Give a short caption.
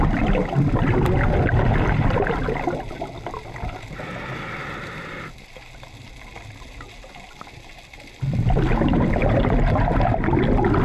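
Scuba diver breathing through a regulator underwater: a short hissing inhale.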